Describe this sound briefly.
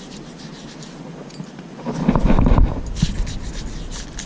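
Close-up handling noise of hands working a spinnerbait and a squeeze bottle: soft rubbing and scratching with small clicks.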